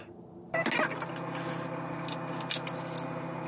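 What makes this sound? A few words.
milk frother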